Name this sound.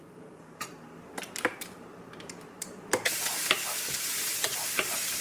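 frying pan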